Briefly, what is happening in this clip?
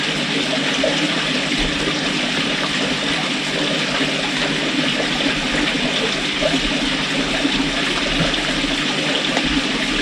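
Red fox eating dry food from a stainless steel bowl: small crackly crunches and clicks over a steady hiss.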